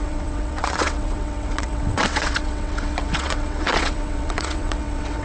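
A few slow, irregular footsteps crunching in fresh snow, over a steady background hum.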